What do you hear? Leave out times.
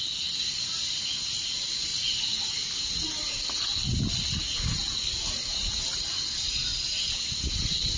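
Crickets chirping in a fast, even rhythm.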